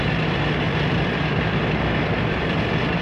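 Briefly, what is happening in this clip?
Steady aircraft turbine noise: a high whine over a broad rumble.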